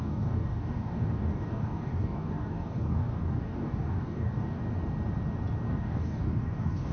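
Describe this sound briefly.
Steady in-flight cabin noise aboard a Boeing 777-200ER at cruise: a constant low rumble of airflow and engines. A faint thin tone runs through it, and there are a few light clicks.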